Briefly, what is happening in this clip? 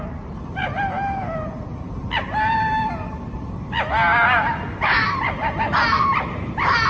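Red fox calling.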